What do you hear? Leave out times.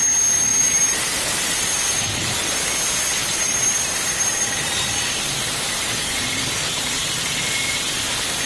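Steady hissing noise, like static, with a faint thin high whine running through it.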